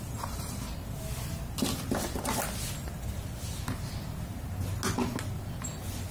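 Small plastic toy pieces clicking and tapping as they are handled and fitted onto a miniature plastic ice cream cart: a few light clicks about two seconds in and a quick run of three clicks about five seconds in, over a faint steady hum.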